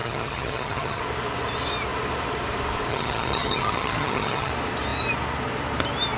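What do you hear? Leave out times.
Young kittens mewing.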